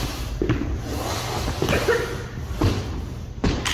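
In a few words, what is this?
handling noise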